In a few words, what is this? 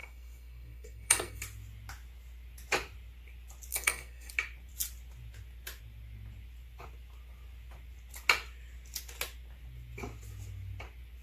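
wrench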